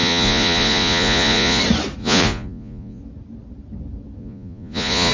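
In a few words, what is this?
cordless drill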